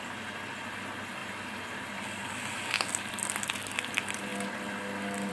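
Heated knife blade pressed into a toothpaste tube, sizzling and crackling as it melts and cuts through, with sharp crackles starting about two and a half seconds in over a steady hiss.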